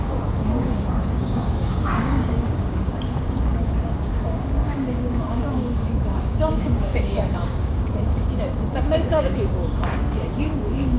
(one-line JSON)
{"title": "Hampstead Heath, London - Hampstead Heath", "date": "2021-03-30 12:25:00", "description": "Near the big dead tree\n19°C\n6 km/hr 120", "latitude": "51.57", "longitude": "-0.17", "altitude": "121", "timezone": "Europe/London"}